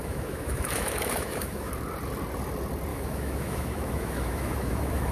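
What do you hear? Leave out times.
Wind buffeting the microphone of a camera carried on a moving bicycle: a steady low rumble.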